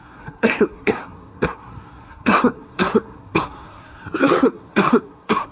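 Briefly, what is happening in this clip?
A man coughing hard and repeatedly after a bong hit.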